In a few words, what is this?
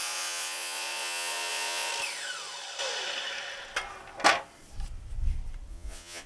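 miter saw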